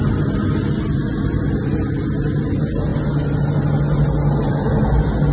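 Perkins 1106A-70TAG3 six-cylinder turbocharged diesel generator engine running steadily.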